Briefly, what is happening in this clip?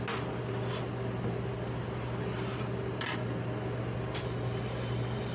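Metal spatulas tapping, chopping and scraping on the stainless-steel cold plate of a rolled ice cream machine, in irregular sharp clicks and scrapes.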